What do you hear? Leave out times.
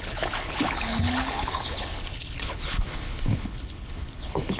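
A bass being reeled to the boat on a baitcasting reel and lifted from the water by hand: scattered clicks and knocks of reel and rod handling.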